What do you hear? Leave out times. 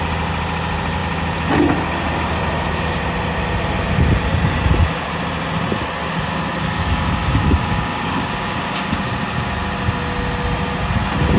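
CAT M318F wheeled excavator's diesel engine running under hydraulic load as the boom, arm and bucket move, with a pump whine that comes and goes.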